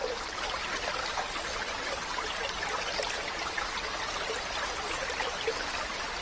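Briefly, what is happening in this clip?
Shallow rocky stream running steadily, water trickling and splashing over stones, with a few brief faint knocks or splashes.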